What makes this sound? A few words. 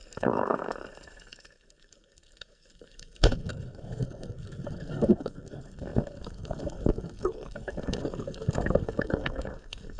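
water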